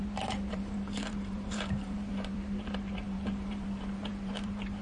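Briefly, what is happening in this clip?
Close-up sounds of a person eating: chewing and biting crunchy food, spicy pounded long-bean salad and raw Thai eggplant, with scattered small crunches and clicks.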